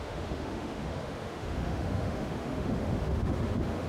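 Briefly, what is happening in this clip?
Waves of Lake Michigan breaking and washing onto a sandy beach, a steady rush of surf mixed with wind rumbling on the phone's microphone.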